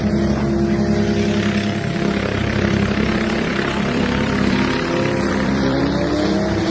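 Helicopter engine and rotor running, a steady mechanical drone whose pitch climbs from about three and a half seconds in.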